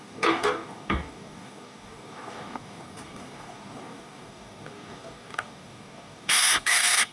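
Naim CD5 CD player's disc drawer being pushed shut by hand, with two or three clunks about half a second in, then faint mechanism sounds as the disc is read. Near the end come two loud, short rushing noises, each about a third of a second, and a sharp click.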